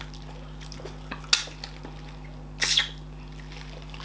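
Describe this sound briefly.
Wet eating sounds from people eating fufu and okra soup with their hands: scattered short lip and finger smacks.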